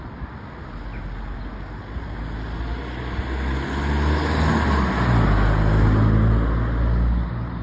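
A motor vehicle drives past close by over steady traffic noise. Its engine grows louder from about halfway through, shifts down in pitch a little past the middle, and fades near the end.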